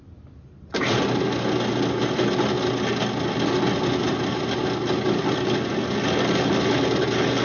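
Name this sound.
drill press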